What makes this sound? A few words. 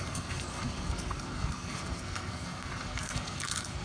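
raccoon chewing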